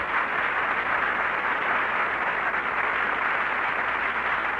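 Studio audience applauding steadily, on an old radio broadcast recording with its treble cut off.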